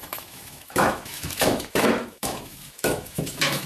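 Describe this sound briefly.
Split firewood being stacked by hand into a woodpile: many short, sharp wooden knocks and clatters as each piece is set down against the others.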